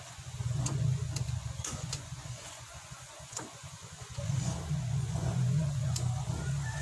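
A metal spatula clicking and scraping against a steel wok several times while turning frying donuts, over a low engine hum that gets louder about halfway in.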